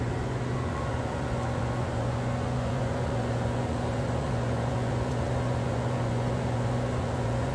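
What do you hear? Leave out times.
Cessna light aircraft's piston engine and propeller droning steadily, heard from inside the cabin in flight.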